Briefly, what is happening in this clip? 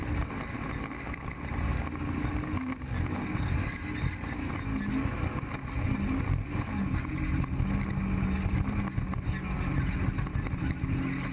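Side-by-side UTV engine running hard while driving over sand, heard from the vehicle itself. The engine pitch steps up and down repeatedly as the throttle and speed change.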